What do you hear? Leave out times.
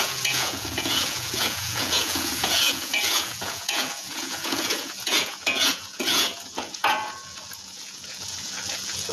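Metal spatula scraping and clinking against a wok while sambal chilli paste fries with a steady sizzle.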